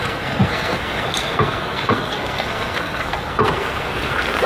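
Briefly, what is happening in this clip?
Water sloshing and lapping.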